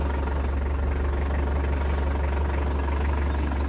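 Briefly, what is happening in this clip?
A 17-year-old vehicle's engine idling with a steady low drone. A few faint clicks sound over it.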